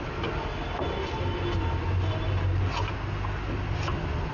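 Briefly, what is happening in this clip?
A few sharp knocks and clunks of metal against metal as an alternator is worked by hand up into a car's engine bay from below.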